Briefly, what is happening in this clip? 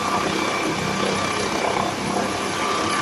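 Air ambulance helicopter's turbine engines running on the ground: a steady whine with held high tones over a broad rush.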